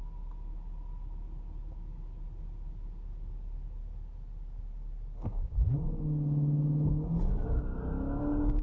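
Low, steady rumble inside the cabin of a Chrysler 300 SRT rolling along. About five seconds in, its 6.4-litre Hemi V8 comes in much louder, and its note climbs as the car accelerates hard.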